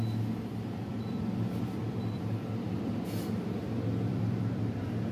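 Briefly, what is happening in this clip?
Steady low electric hum of open-front refrigerated display chillers.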